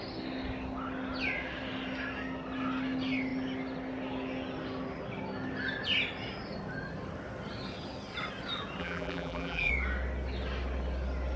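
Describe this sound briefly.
A flock of starlings chattering, with a busy mix of short whistles, chirps and clicks.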